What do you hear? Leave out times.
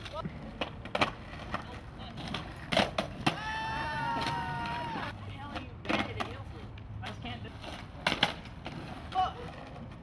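Skateboards on asphalt: wheels rolling and many sharp pops and clacks of the boards snapping, landing and clattering on the pavement as flat-ground tricks are tried.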